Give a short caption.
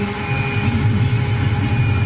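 Portable electric air pump running steadily as it inflates an air mattress: a constant motor whine over a rushing hiss.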